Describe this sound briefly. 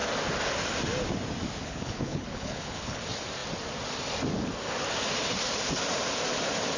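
Wind buffeting the microphone over surf breaking and washing up the beach, a rough, uneven rush that rises and falls throughout.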